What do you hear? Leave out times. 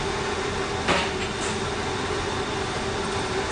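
Hempel IH-25 automatic copy-turning lathe running: a steady machine hum with a constant tone and one sharp click.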